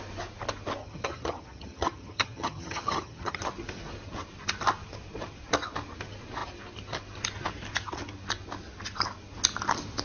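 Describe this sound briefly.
A person chewing and biting mouthfuls of spicy raw salmon salad with fresh vegetables.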